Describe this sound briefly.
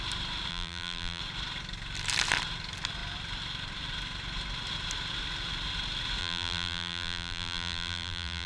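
Outrigger boat's engine running steadily under way, with a steady whine over a low rumble.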